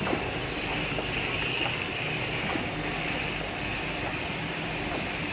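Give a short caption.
Automatic pencil cartoning machine running: a steady mechanical noise with a high hiss and a few light clicks.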